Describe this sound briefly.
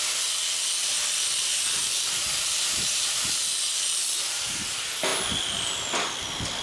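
Plasma cutter cutting 1/8-inch steel plate: a loud, steady hiss of air and arc.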